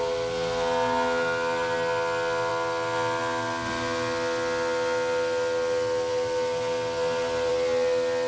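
Rottler P69AHD 5-axis CNC porting machine's high-speed spindle milling a cylinder head under flood coolant: a steady whine made of several tones at once over a hiss of coolant spray and cutting, wavering slightly in pitch as the cutter moves.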